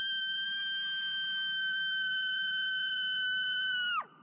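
A woman screaming one long, high-pitched note at a steady pitch, breaking off with a quick drop in pitch near the end.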